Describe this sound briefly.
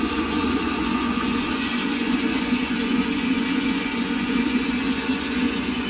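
Failing float valve of a STOM Cardiff 146 cast-iron cistern hissing non-stop as water runs in, with a steady whine over the hiss.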